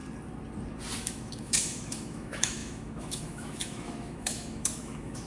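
Close-up chewing of crispy fried chicken: irregular short clicks, crunches and mouth smacks, roughly two a second, over a low steady hum.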